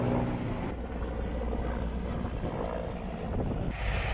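Helicopter flying, its engine and rotor running steadily. The sound changes abruptly twice, at edit cuts, and ends in a steadier, brighter mechanical running.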